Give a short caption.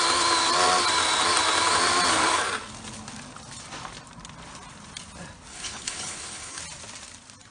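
DeWalt 18-volt brushless cordless chainsaw (DCM565) cutting green branches in three bursts.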